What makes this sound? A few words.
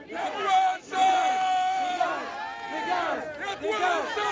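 crowd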